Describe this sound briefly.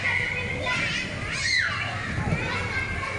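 Many young children's voices overlapping as they play, with chatter and calls throughout, over a steady low hum.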